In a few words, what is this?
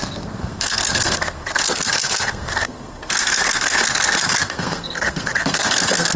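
camera shutter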